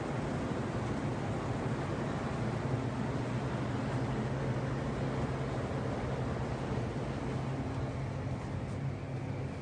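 Steady low drone of a ferry's engines and machinery heard inside the ship, with a low hum that grows stronger about three seconds in.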